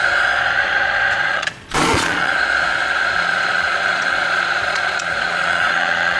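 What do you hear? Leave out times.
Rawlplug R-SC40II gas nailer firing nails through pipe clips into concrete.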